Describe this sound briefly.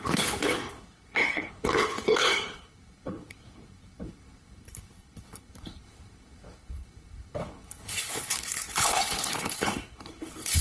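Close-up handling of slime-making materials: plastic bottles and containers picked up, tapped and shaken over a glass tray, in several bursts of crinkly rustling with small clicks in between.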